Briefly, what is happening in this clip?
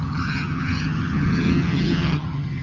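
2007 Honda Ruckus 49cc single-cylinder four-stroke scooter engine running under way, its pitch rising and falling with the throttle, with surges of wind noise over the microphone.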